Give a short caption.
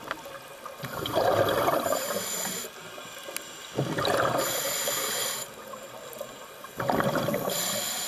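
Scuba diver breathing through a regulator underwater.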